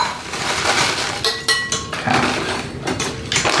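A fork whisking egg batter in a glass bowl, clinking against the glass with a few short rings, over the rustle of crushed cereal crumbs being poured from a plastic bag onto a plate.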